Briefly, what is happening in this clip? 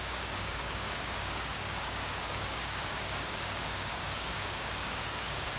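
Heavy monsoon-style downpour falling steadily on coconut palms and dense trees: a loud, even hiss of rain with a low steady rumble underneath.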